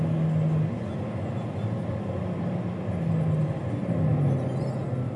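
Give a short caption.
Road and engine noise inside a car's cabin while driving on an expressway.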